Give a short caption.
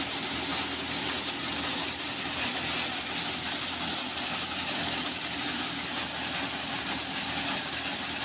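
Wheat thresher running steadily with the tractor that powers it: an even engine hum under the continuous noise of the threshing drum and blower.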